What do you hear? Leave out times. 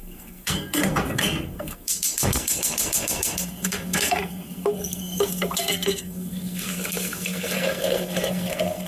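Dishes and utensils clinking and knocking while French press coffee is made.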